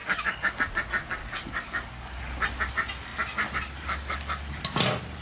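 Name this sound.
duck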